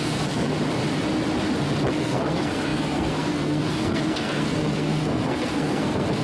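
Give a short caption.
Motorboat running at speed over open water: a steady engine drone under wind buffeting the microphone and the rush of spray along the hull.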